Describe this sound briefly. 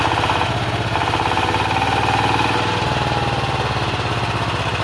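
Diesel engine of a trailer-mounted generator set running steadily.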